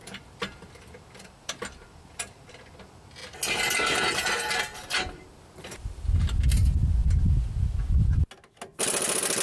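Clicks and knocks of work under a truck, a loud low rumble about six and a half seconds in, then an air impact wrench rattling on a rear-wheel lug nut for about two seconds near the end, its pitch dipping and rising before it stops.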